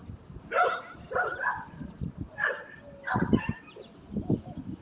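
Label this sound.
dog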